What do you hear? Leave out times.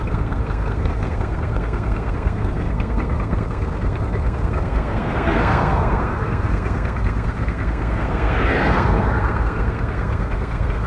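Antique farm tractor engine running steadily with an even, rapid putter while pulling a two-bottom plow through the soil.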